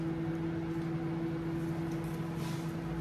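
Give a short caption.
Kenwood 25-litre microwave oven running with a steady hum while it heats food.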